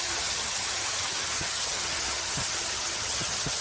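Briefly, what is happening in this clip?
Saturated steam blowing off from a gasification boiler at about 125 psi through a half-inch valve and hose: a loud, steady hiss with no change in level.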